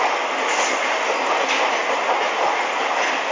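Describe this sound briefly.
Express train's passenger coaches rolling past at speed: a steady rumble and clatter of wheels on rail, with brief high-pitched wheel squeals now and then.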